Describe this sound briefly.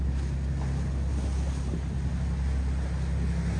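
Flybridge sportfishing boat's inboard engines running at speed, a steady low drone, with its wake rushing.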